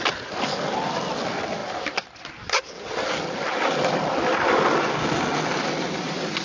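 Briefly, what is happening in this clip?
Skateboard wheels rolling over concrete skatepark ramps and flat ground, a steady rumble.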